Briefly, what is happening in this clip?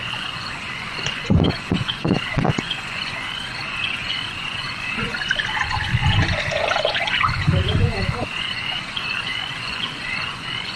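Frogs croaking in a steady, evenly pulsing chorus.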